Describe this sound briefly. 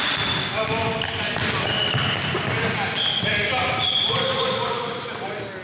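Basketball game sounds in an echoing gymnasium: sneakers squeaking on the hardwood floor.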